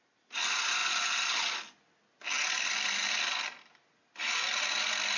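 Electric drive motors and gearing of a 49 MHz remote-controlled two-wheeled toy car whirring as its wheels spin, in bursts of about a second and a half, one every two seconds or so. Each burst is the toy responding to a valid remote-control command code.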